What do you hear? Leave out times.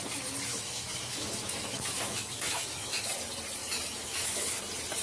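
A steady hiss runs throughout, with scattered sharp clicks and clatters of kitchen utensils and dishes being handled.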